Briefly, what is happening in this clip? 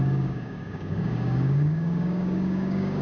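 Twin-turbo Ford Mustang's Coyote V8, heard from inside the cabin, accelerating in a short test pull.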